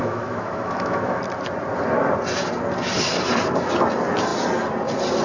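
Large paper posters rustling and sliding on a table as they are handled, in several short bursts in the second half, over a faint steady background.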